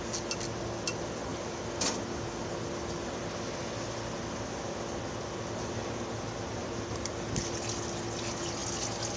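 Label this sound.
oil draining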